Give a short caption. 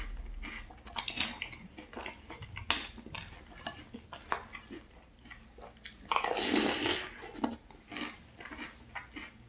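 A person chewing a mouthful of crunchy Very Berry Cheerios in milk close to the microphone: a long run of short, crisp crunches and mouth clicks.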